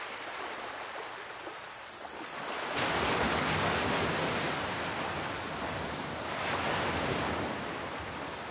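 Rushing wash of ocean waves, with no tones in it, which swells louder a little over a third of the way in and again later on, then fades out.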